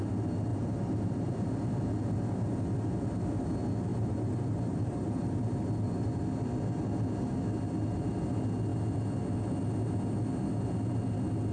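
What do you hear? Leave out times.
The Lycoming ALF 502 turbofans of a BAe 146-100 at climb power, heard inside the passenger cabin: a steady low drone with a few faint steady whining tones over it.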